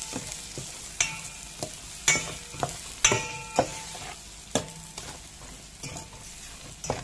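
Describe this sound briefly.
Metal spoon stirring tomatoes and ground spices frying in oil in a stainless steel pot: a steady sizzle under frequent sharp clinks and scrapes of the spoon against the pot.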